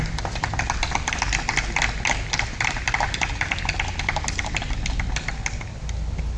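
Scattered hand clapping from a small audience: many irregular sharp claps that thin out and stop about six seconds in.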